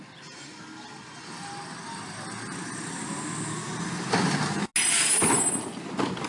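Rear-loader garbage truck with a compressed natural gas engine running, its sound growing gradually louder over a few seconds. Near the end there is a loud burst of hiss, then several knocks as a plastic recycling cart is wheeled.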